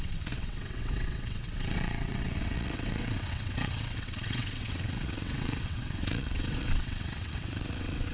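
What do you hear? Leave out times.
Dirt bike engine running under way on a rough trail, the pitch rising and falling with the throttle. Several sharp knocks and rattles as it goes over bumps.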